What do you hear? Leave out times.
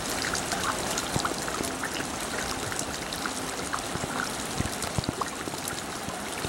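Heavy rain falling steadily: a dense, even hiss with many small drop ticks through it.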